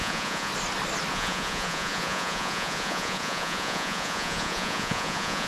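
A steady rushing noise, like running water, with a few faint high chirps and a light tick about five seconds in.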